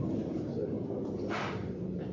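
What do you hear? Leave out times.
Indistinct voices in a room.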